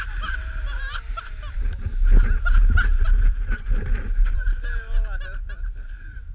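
A man laughing in bursts over a heavy low rumble of wind and handling on an action camera's microphone, with a few knocks. The sound cuts off abruptly near the end.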